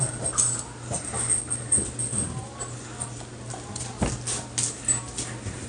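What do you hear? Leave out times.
Light, scattered clicks and taps from a small plastic tool picking clay fruit slices out of slime.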